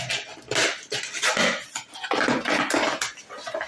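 Packaging being rustled and crinkled by hand as an item is unwrapped: a run of irregular crackles and handling noises, with a few faint murmured vocal sounds.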